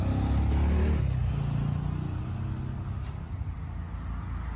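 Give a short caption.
Road traffic: a steady rumble with several vehicles passing one after another, each swelling and fading.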